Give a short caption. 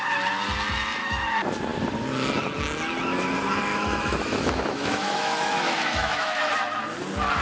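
Drift car engines revving up and down with tyres squealing through slides, continuous and loud.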